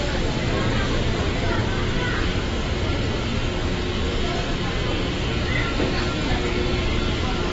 Lanzhou Market, Datong Dist., Taipei City - Walking in the market
Walking in the market, Traffic sound